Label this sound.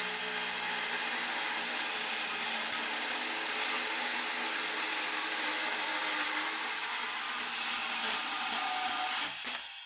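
band saw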